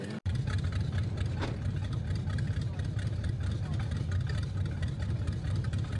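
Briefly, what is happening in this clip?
Buick 6.6-litre Nailhead V8 of a 1930 Ford Model A hot rod, idling loud and deep.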